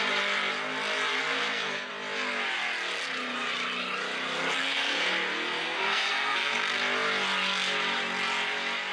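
Chevrolet V8 in a Holden VX Commodore held at high revs during a burnout, the revs rising and falling, with the hiss and squeal of the rear tyres spinning on the pad. There is a brief dip in revs about one and a half seconds in.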